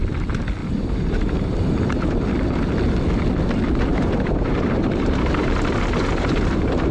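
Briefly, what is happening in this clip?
Steady rush of wind over the microphone while a mountain bike is ridden, with the tyres' rumble on the trail and scattered small rattles.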